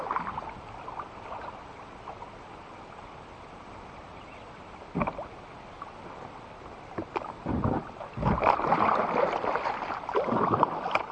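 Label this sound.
water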